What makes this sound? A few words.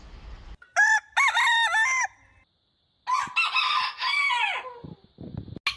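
rooster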